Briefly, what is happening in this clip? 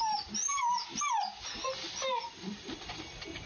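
A dog whimpering: a run of short, whiny cries that fall in pitch.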